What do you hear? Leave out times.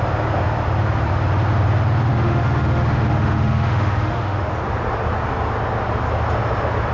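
Engine noise passing by.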